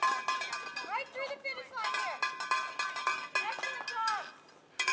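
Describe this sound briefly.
A bell shaken rapidly and continuously.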